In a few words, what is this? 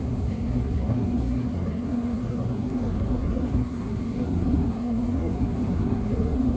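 outboard motor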